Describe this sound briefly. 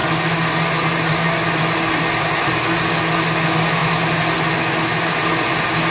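Countertop blender running steadily at a constant pitch, blending a banana, ice cubes, powders and nut milk into a smoothie.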